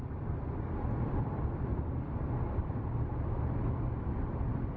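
Car driving at road speed, heard from inside the cabin: a loud, steady low rumble of road and wind noise.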